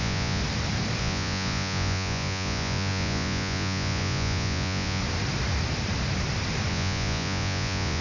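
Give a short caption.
Steady rush of wind over an action camera mounted outside on the wing of an Aeroprakt A22 ultralight in flight, an even noise heaviest in the low end and unchanging throughout.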